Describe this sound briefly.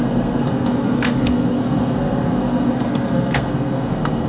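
Scattered, irregular clicks of a computer mouse button and keyboard keys, over a steady low hum.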